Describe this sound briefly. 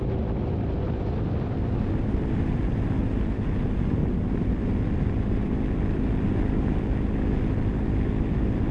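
Motorcycle under way: steady wind rush over the microphone with the engine's hum beneath.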